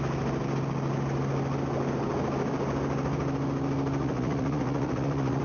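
Helicopter engine and rotor running steadily, heard from inside the cabin as a loud, constant low hum over dense mechanical noise.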